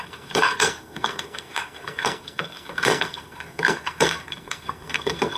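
Toy handcuffs and their small keys being worked by hand at the locks: a string of irregular sharp clicks and rattles.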